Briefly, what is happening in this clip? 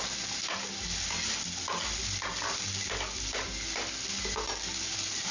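Chopped capsicum, onion, garlic and ginger sizzling in hot oil in a nonstick frying pan.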